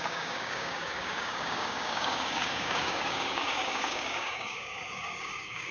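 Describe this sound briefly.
A vehicle passing on the road.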